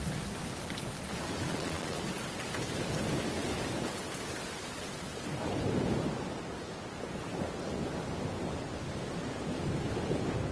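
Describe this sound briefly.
Heavy rain pelting a car, heard from inside the cabin, with the hiss and splash of tyres through flood water on the road.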